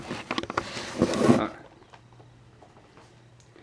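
Packaging of a Blu-ray/DVD case crinkling and rustling as it is being opened, a quick run of crackles and scrapes that stops about two seconds in.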